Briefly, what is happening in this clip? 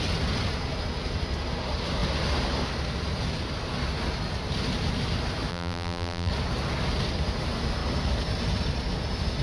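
Steady road and wind noise of a vehicle moving at highway speed, heard from inside the cab with wind buffeting the microphone.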